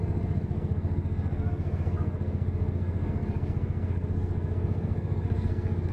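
Diesel train engine running with a steady low throb and a fast, even pulse, heard from inside the carriage. A short click comes just after the start.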